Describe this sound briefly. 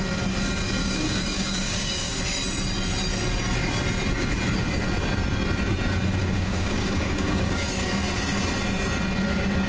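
Intermodal freight cars loaded with semi-trailers rolling steadily past, steel wheels on rail giving a continuous rumble with thin high squealing tones over it.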